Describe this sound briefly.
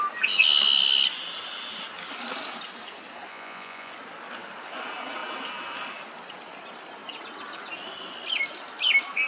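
Birds calling.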